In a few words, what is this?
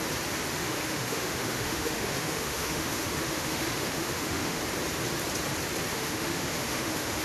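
rain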